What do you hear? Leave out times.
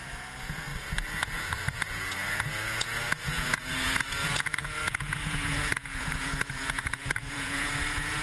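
A 125cc two-stroke kart engine, heard from the driver's helmet with wind rushing over the microphone.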